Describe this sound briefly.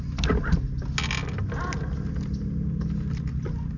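A boat's motor running with a steady low hum, with water sloshing and scattered knocks and clatter on top.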